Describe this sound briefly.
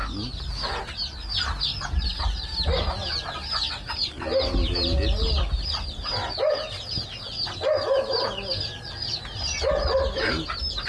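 Brooding hens clucking low in their basket nests as they are disturbed, over a constant, rapid high peeping of chicks, with a few sharp knocks.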